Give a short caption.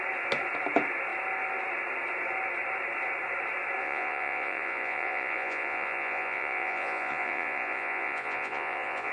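A 2-metre amateur radio transceiver on SSB gives a steady, band-limited receiver hiss.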